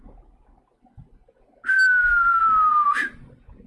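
A person whistles one long note that slides slowly down in pitch, starting about two seconds in and lasting a little over a second.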